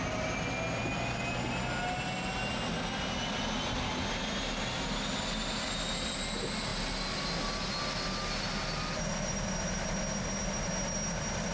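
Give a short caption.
Jetfoil gas turbines whining over a rumble and the rush of water jets.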